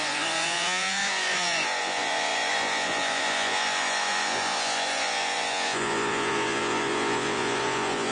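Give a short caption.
Moped engines running on the road, with heavy wind noise on the microphone.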